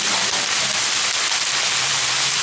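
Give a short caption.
Steady rain-like hiss throughout.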